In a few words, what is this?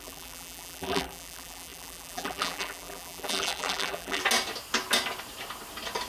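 stringing machine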